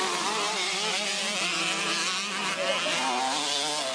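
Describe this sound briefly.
Several motocross dirt bike engines racing, their pitch rising and falling as the riders rev through the turns.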